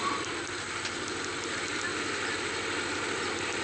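Steady outdoor background noise from location sound, with faint scattered ticks.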